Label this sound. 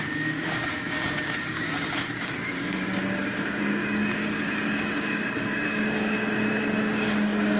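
juicer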